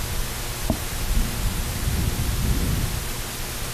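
Steady hiss of a broadcast feed's open line with a faint low rumble underneath, and two brief clicks, one right at the start and one about a second in.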